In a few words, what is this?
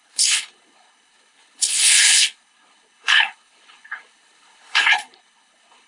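razor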